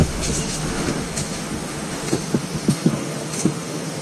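About half a dozen light, irregular metallic clicks and clinks: a lead climber's carabiners and quickdraws knocking together on the harness gear loops.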